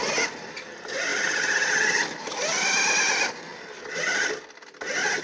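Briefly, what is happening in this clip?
A toy radio-controlled Mini Cooper's small electric drive motor and gears whine in short bursts of throttle.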